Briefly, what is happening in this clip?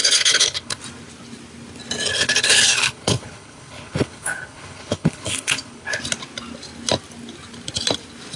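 Short bursts of scratching and scraping, about five of them, with scattered light clicks and taps in between: small hand tools working on phone parts.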